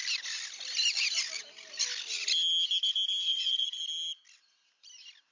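A flock of green-cheeked conures squawking and chattering loudly together. About two and a half seconds in, the chatter cuts off abruptly and a steady high tone sounds for about two seconds, followed by a quieter stretch with a few faint bird calls.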